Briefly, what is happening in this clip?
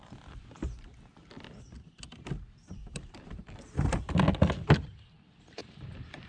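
Knocks, clicks and rattles of gear being handled in a plastic pedal-drive fishing kayak.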